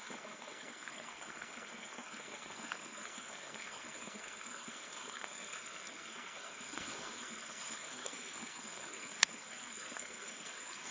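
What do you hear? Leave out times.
Water trickling and running steadily.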